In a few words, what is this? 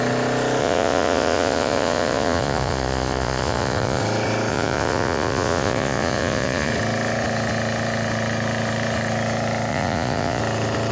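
motorcycle engine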